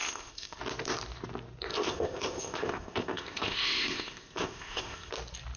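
Close-miked mouth sounds of biting into and chewing a soft strawberry cream sponge cake (a convenience-store strawberry 'omelette'). They come as irregular wet clicks and smacks.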